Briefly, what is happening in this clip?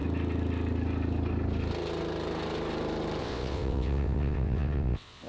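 Chaff cutter chopping green fodder, its machinery running steadily. It grows louder in three long stretches as the fodder is fed through the blades.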